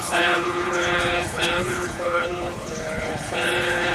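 Buddhist monks chanting together in unison, a steady recitation held on one low pitch with the syllables changing every fraction of a second.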